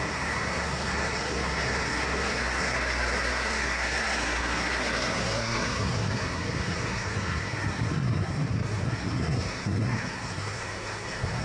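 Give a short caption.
Diesel engines of loaded sugarcane trucks running as they come through a sharp bend.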